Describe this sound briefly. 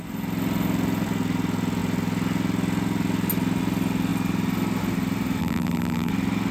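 Kohler gas engine of a Wood-Mizer LX55 portable band sawmill running steadily and driving the band blade, which is sawing eastern red cedar.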